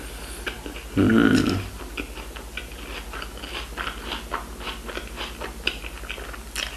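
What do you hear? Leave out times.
Close-up eating sounds of a man chewing a mouthful of a large bacon-and-cheddar burger: many small wet mouth clicks and smacks throughout.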